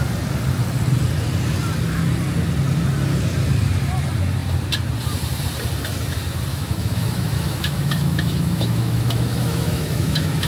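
Metal spatula clinking and scraping against a wok during stir-frying, in sharp clusters in the second half, over a steady low rumble from the gas wok burner and street traffic.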